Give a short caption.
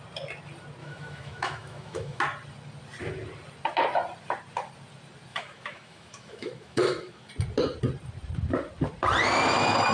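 Scattered knocks and clinks as the lid and motor head are fitted onto a stainless steel electric food chopper.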